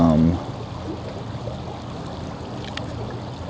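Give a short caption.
Stream water flowing steadily.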